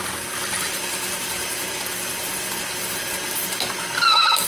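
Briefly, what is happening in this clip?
Electric drill running steadily as a 3/16-inch bit cuts into lubricated forged metal.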